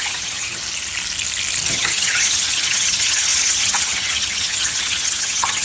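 Steady sizzling of hot fat and juices, with three light clinks of a metal basting spoon against the glass roasting dish about two seconds apart.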